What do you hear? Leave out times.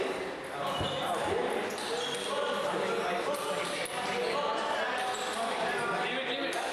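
Indistinct chatter of onlookers echoing in a large hall, with a few light taps of a table tennis ball being bounced between points.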